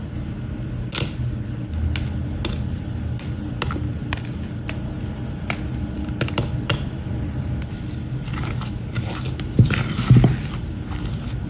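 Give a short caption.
Spatula mixing thick cookie dough in a glass bowl.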